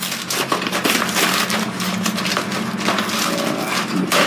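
Cardboard carton of frozen vegetables being handled and opened, a dense run of crinkling and crackling.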